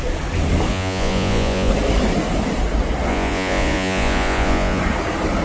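Steady hiss of rain and car tyres on a waterlogged street, growing louder from about halfway as a van drives through standing water and throws up spray, over a low rumble.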